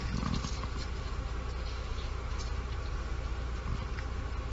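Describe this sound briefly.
Steady low drone of a boat's machinery running.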